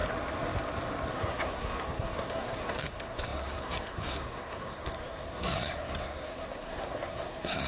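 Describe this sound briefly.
Garden-scale model train running on LGB track, heard from on board: a steady motor and gear hum, with the wheels clicking now and then over rail joints.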